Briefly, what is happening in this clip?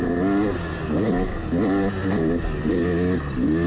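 Yamaha YZ250 single-cylinder two-stroke dirt bike engine being ridden hard.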